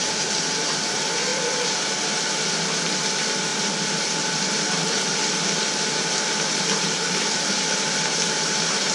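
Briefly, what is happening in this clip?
Steady, even hiss of kitchen background noise with a faint steady hum, unchanging throughout and with no knocks or clinks.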